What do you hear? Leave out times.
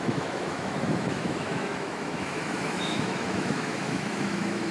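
A small hatchback car drives slowly up to the gate, its engine running and getting gradually louder as it approaches, over a steady hum of outdoor traffic.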